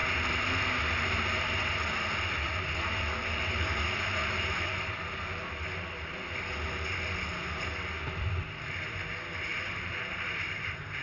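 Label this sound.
snowmobile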